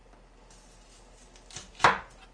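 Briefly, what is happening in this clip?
Chef's knife slicing an onion on a plastic cutting board.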